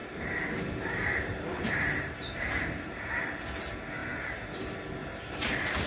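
A bird repeating a short call over and over, about three calls every two seconds, faint in the open air. A few sharp clicks come near the end.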